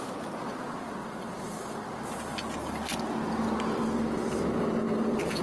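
Steady outdoor background noise with a faint low hum in the middle and a few light clicks, one clearer than the rest about two and a half seconds in. It grows slightly louder toward the end.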